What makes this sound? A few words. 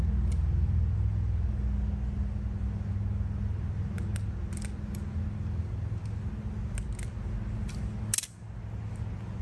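wire strippers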